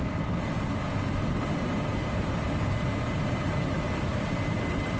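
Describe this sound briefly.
Case IH 9250 combine harvester running steadily at harvest, its diesel engine rumbling under a steady high-pitched whine from the machinery.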